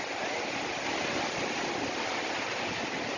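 Muddy river water gushing through a sluice gate whose leaf has failed to close, churning and foaming against the concrete pier in a steady, loud rush. The water is driven by a high tide outside against a much lower level inside.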